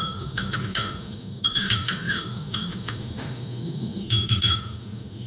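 Metal teaspoon stirring in a glass mug, clinking against the glass in three short bursts of ringing taps, with a brief louder rattle near the end. A cricket chirps steadily throughout.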